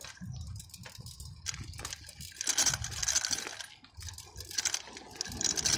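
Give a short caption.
Footsteps crunching on dirt and loose grit, with clicks and rubbing of a handheld phone against its microphone.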